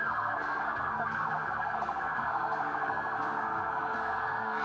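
Police siren sounding with a fast, steady warble, with slower rising and falling sweeps running over it.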